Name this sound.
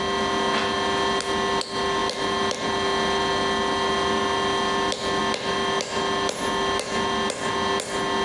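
hammer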